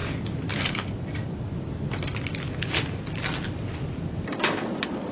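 Hand tools and small metal parts clicking and clinking as they are picked up and set down on a rubber workbench mat, with a brief rustle of a plastic parts bag near the start; the sharpest click comes about four and a half seconds in.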